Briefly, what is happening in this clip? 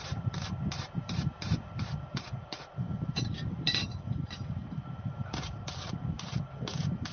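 Stick-welding arc crackling and popping as a joint in square steel tubing is welded.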